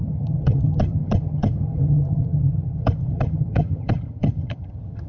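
Hammer blows on an asphalt shingle roof during a three-tab shingle repair: a run of four sharp strikes, a pause of about a second and a half, then five more, about three a second.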